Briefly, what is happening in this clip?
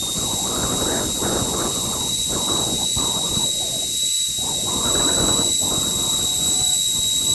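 HVLP turbine spray system running with a steady high whine and hiss, with a rushing of air from the spray gun that comes and goes as the finish is sprayed.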